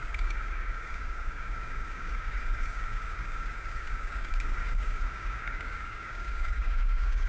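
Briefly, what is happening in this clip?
Land yacht rolling fast over beach sand.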